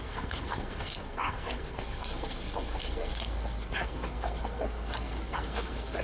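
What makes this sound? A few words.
dry vegetation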